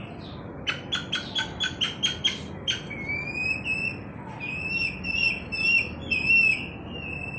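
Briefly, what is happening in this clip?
Bird calls: a string of short high chirps.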